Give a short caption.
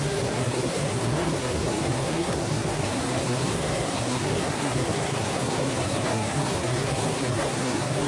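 Rocky mountain stream rushing and splashing over boulders in small cascades, a steady, unbroken rush of water.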